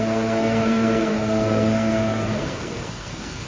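A motor running steadily, a fairly faint drone at a fixed pitch, that cuts off about two and a half seconds in.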